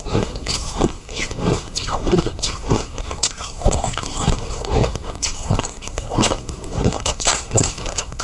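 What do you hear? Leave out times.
Crushed ice being bitten and chewed close to the microphone: a dense, irregular run of crisp crunches and crackles.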